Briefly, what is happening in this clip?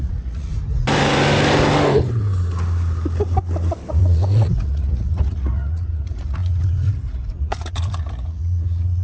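A vehicle engine running and revving up and down in steps, heard inside a pickup's cab during a snow recovery tow on a rope.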